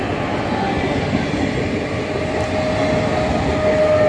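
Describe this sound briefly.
Renfe class 447 electric commuter train moving past a station platform.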